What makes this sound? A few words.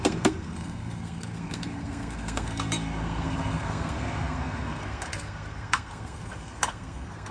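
street ambience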